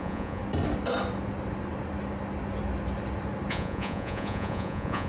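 Stainless steel cooking pot knocking and clinking as it is handled on the stove: two loud metallic knocks about half a second in, then a few lighter clinks, over a steady low hum.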